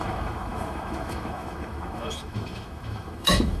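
A socket wrench on a cylinder head nut: quiet scraping of tool on metal, then, about three and a half seconds in, a single loud, sharp metallic crack with a short ring as the nut breaks loose.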